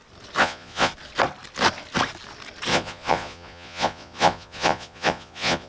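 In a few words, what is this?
knife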